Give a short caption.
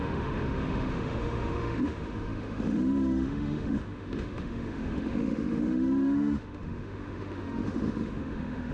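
Yamaha YZ250 two-stroke dirt bike engine heard from the rider's seat, revving up and falling back again and again with the throttle, with several sharp rises in pitch and sudden drops.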